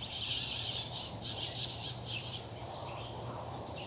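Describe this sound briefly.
Small birds chirping.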